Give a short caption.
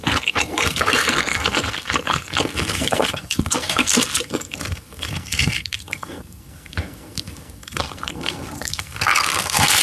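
Close-miked chewing and crunching of a mouthful of food: dense crisp crackles and wet clicks.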